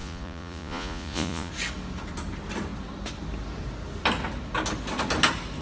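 Door latches on an oil-free screw air compressor's sheet-metal access panel being worked open: scattered metallic clicks and clacks, with a cluster of them from about four seconds in, over a low steady hum.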